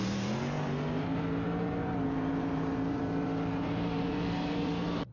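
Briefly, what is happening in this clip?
Dodge Hellcat Redeye's supercharged V8 at full throttle in a street-race launch, heard on board.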